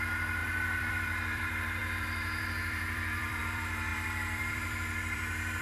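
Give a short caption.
Mountain bike riding along a dirt singletrack, heard through the rider's own camera.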